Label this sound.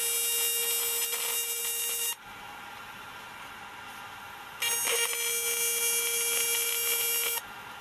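TIG welder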